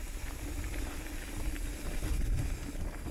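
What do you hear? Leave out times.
Haro hardtail mountain bike descending a dirt and gravel trail: tyres hissing and crunching over the ground with small rattles, and wind rumbling on the microphone.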